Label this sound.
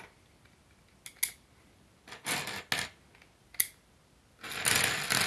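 plastic toy parts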